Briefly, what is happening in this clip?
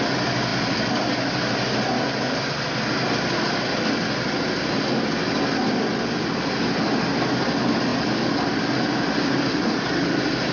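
Areca nut splitting machine with two blades running steadily, a loud, even mechanical din with a constant hum as nuts pass through and are cut into halves.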